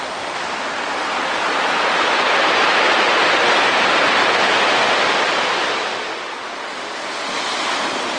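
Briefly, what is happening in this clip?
Sea surf breaking on a pebble beach.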